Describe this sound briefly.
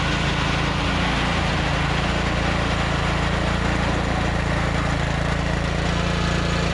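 Riding lawn tractor's replacement engine running at high speed during a test drive.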